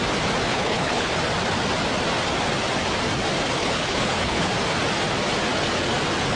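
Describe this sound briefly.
Dam discharge: a deep, steady rush of water jetting off a dam's curved spillway lip.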